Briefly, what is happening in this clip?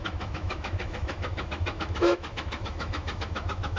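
Steam locomotive working in the distance, its exhaust making rapid, even beats over a heavy low rumble.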